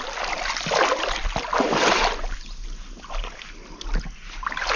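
Water splashing and sloshing as people wade through a shallow river, swelling in surges about two seconds in and again near the end.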